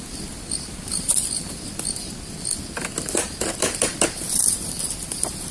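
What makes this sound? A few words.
campfire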